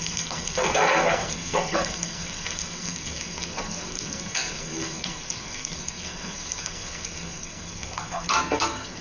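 Baby potatoes sizzling steadily in hot oil in an aluminium kadai, with a metal spatula scraping the pan now and then. Near the end come several sharp metal knocks and clinks as the aluminium lid is set on the pan.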